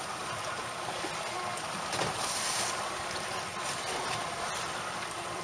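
Steady wind and sea noise aboard an open fishing boat, with a single short knock about two seconds in.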